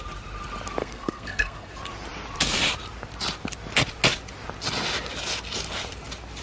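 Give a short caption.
Snow crunching and scraping as a wooden spoon digs into it and scoops up clumps of maple-syrup-soaked snow, in irregular short bursts.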